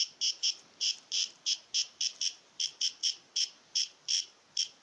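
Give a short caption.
Cicada seized by a praying mantis giving its distress call.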